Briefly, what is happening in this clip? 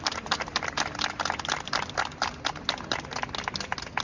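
Applause from a small street audience: many irregular hand claps over low city background noise.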